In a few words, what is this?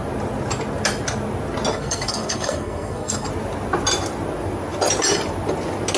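metal clinks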